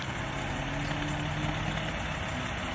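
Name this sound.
fire engine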